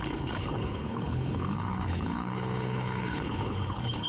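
Small dirt bike engine running under throttle, its pitch held steady, then dipping and rising again twice as the throttle is rolled off and back on.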